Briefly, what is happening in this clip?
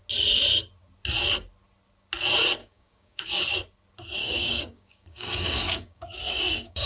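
Flat hand file rasping across the head of a small steel hex-head screw held in a vise.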